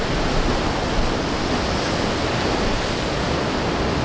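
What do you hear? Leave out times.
Surf on a rough sea breaking against a rocky shore, a steady wash of waves with wind buffeting the microphone.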